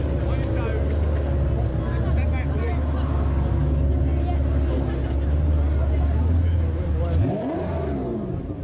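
Pagani Zonda's V12 running at a low, steady idle while the car creeps along, then a quick rev that rises in pitch about seven seconds in, after which the deep engine note drops away. Crowd chatter runs underneath.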